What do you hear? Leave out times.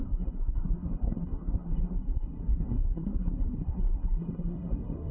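Steady low rumble of a pickup truck's engine and tyre noise heard from inside the cab.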